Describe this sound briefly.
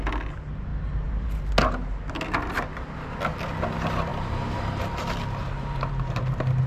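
A plastic food container and a tin can being handled: scattered sharp clicks and taps with some scraping, over a low steady rumble.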